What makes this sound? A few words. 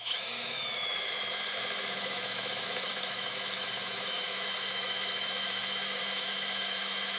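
cordless drill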